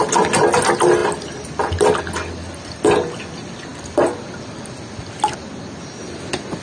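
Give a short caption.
Water splashing and sloshing as a motorcycle thermostat is handled in a pot of hot water.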